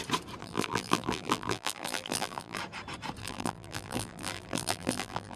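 Potato being slid repeatedly over the blade of a handheld chips cutter: a quick, uneven run of short rasping slicing strokes, several a second.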